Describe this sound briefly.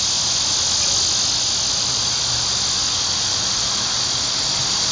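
Steady chorus of cicadas and crickets, a dense high hiss that holds level throughout, over a low rumble of distant traffic.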